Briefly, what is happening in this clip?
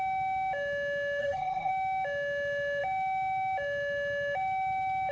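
Railway level crossing warning alarm sounding its two-tone signal, a higher and a lower tone alternating evenly and repeating without pause, while the crossing is closed for an approaching train.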